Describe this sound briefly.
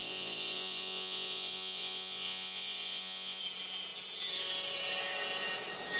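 Spindle of an aluminium-profile CNC machining centre running with a loud, high steady whine.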